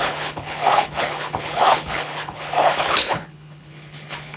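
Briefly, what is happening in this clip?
A 20 mm boilie rolling table being pushed back and forth.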